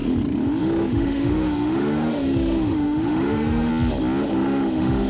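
Sharmax RX300 enduro motorcycle engine under load off-road, its revs rising and falling again and again as the throttle is worked.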